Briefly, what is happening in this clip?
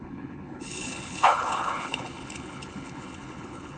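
Red-hot Nitro-V stainless steel bar plunged into water for a quench at its non-magnetic point.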